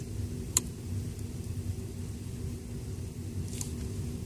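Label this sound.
loom hook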